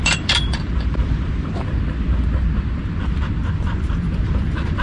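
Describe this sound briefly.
Pit bull panting, heard through a GoPro strapped to its back, under a steady low rumble.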